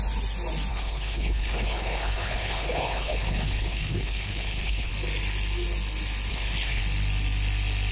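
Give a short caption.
Electric straight-knife cloth cutting machine running through a stack of knit fabric layers: a steady low motor hum with a light mechanical rattle from the reciprocating blade.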